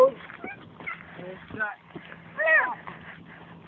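A few short, faint utterances of people's voices, the loudest a little before three seconds in.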